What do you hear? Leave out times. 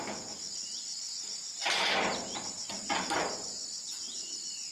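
Power drill running in bursts.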